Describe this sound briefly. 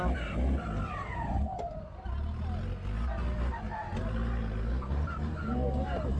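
Off-road 4x4 SUV engine revving hard under load as it climbs over dirt mounds, the revs rising and falling again and again.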